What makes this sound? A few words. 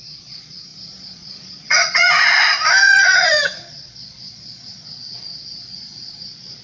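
rooster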